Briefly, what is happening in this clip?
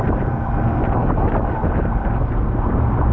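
Yamaha 115 hp outboard motor running a small open boat at speed, with water rushing along the hull and wind buffeting the microphone.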